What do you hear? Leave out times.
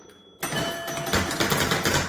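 1950 Gottlieb Madison Square Gardens woodrail electro-mechanical pinball machine in play: four bursts of rapid mechanical clattering from its relays and scoring units as the ball scores, with a bell ringing after some of them.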